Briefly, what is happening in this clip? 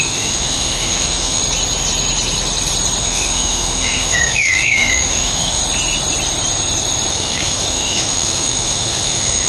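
Insects trilling steadily in a faint, high-pitched chorus.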